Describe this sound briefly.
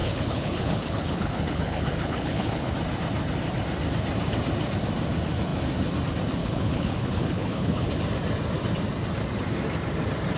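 Tractor engine and a tractor-mounted paddy harvester running together while cutting and threshing rice: a loud, continuous, even mechanical noise with no let-up.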